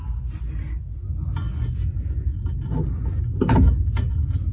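A few faint knocks and clicks from parts or tools being handled, the clearest a little under three and a half seconds in, over a low steady hum.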